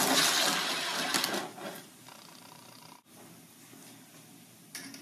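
Two steel balls rolling along a pair of side-by-side grooved tracks, a steady rolling rumble that dies away about one and a half seconds in as they reach the end. A couple of light clicks near the end.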